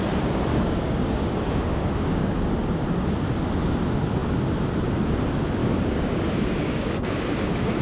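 Ocean surf breaking on the beach, mixed with wind buffeting the microphone: a steady rushing noise.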